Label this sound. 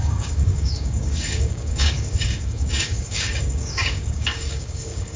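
hoe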